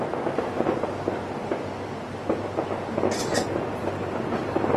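Rapid-fire fireworks barrage: many shells bursting in quick succession, their reports running together into a continuous crackling rumble that grows louder near the end.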